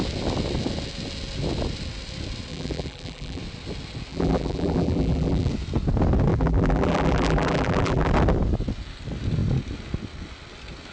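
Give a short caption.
Wind buffeting the microphone of a camera on a mountain bike ridden fast, with the tyres and frame rumbling and rattling over the street.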